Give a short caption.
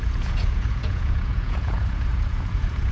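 Wind buffeting the microphone: a steady low rumble with a fainter hiss above it.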